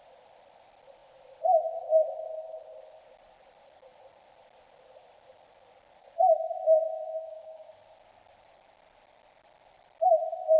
Sound effects > Animals
BIRDOwl Boobook Calls v01
recording of hte boobook owl that frequents our backyard in SA. It has been cleaned and treated.
SouthAustralia, Amb, bird, owl, Australia, bird-call, boobook, nature, Night